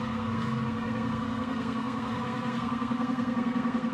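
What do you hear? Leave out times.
Air compressor running with a steady, constant hum, supplying a paint spray gun. Short pulses of spray-gun air hiss come and go over it.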